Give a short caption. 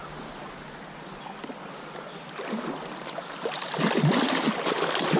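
Stream water flowing steadily.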